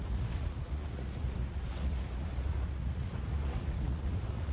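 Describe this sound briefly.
Strong wind buffeting the microphone over the wash of a rough sea and breaking waves, with a few short hissing splashes of spray.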